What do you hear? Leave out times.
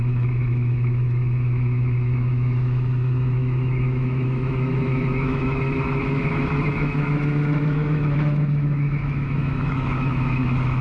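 Sport motorcycle engine running steadily while the bike is ridden along a road.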